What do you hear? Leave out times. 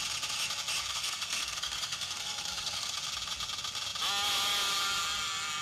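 Motorcycle engines running close by.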